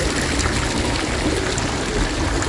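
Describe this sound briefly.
Fountain water splashing and trickling steadily into a stone basin.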